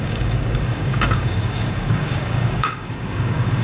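Two short metallic clinks about a second and a half apart, the second louder and ringing briefly, as the rusty steel scissor blade is handled; a steady low hum runs underneath.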